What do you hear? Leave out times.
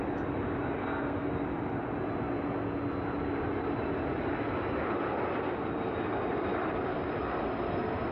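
Airbus A330-300 airliner on final approach with its landing gear down, its jet engines giving a continuous rumble that grows gradually louder as it comes closer.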